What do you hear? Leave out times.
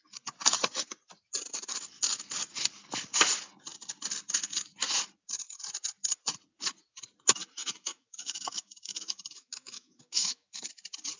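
Scissors cutting a small circle out of yellow chart paper: many short, irregular snips with paper rustling, in clusters with brief pauses.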